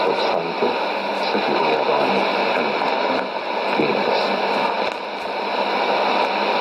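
An Arabic-language news broadcast from Radio Sultanate of Oman, received as a weak shortwave AM signal on 15140 kHz through a Sony ICF-2001D receiver. The announcer's voice is faint and broken under steady hiss and static, dipping slightly about four and a half seconds in, and comes through more clearly right at the end.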